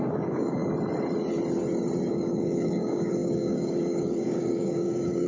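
Motorcycle engine running at a steady cruising speed, with wind rushing over the microphone. A steady hum sits under the rush throughout.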